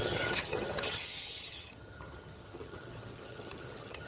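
Spinning fishing reel being worked: a brief high click about half a second in, then about a second of loud, even mechanical reel noise that stops sharply, then faint background.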